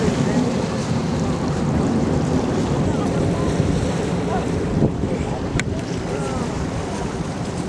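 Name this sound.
jet aircraft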